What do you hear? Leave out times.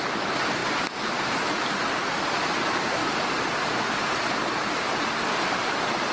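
Steady rushing of running water, an even noise with no distinct events.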